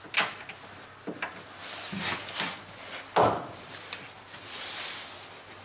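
Throttle cable being fed through and fitted into a bare car body shell: a few sharp clicks and knocks of the cable and its plastic fittings against the sheet metal, the loudest about three seconds in, with shuffling and a brief rustle near the end.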